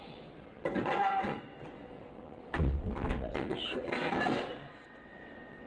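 Stainless steel vessels clinking and clanging against each other and the dishwasher's wire rack as they are handled, in two bouts: a short clatter about a second in, then a heavier knock near three seconds followed by more clinking, the metal ringing briefly after the strikes.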